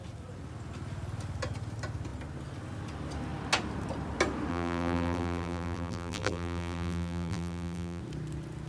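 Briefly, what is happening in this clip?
Meat sizzling on a charcoal grill.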